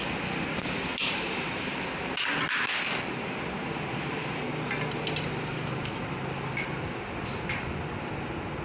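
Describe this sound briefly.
Scattered light clicks and clinks of tools and metal bicycle parts being handled.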